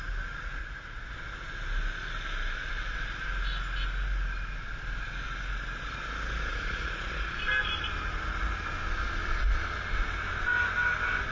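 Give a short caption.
Riding a Yamaha Mio Classico scooter through city traffic, heard from a helmet-mounted camera: a steady rush of wind and road rumble, with a few short vehicle-horn toots from the surrounding traffic.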